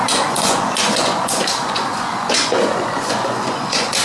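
Irregular sharp clicks and ticks, about ten in four seconds, over a steady background hiss.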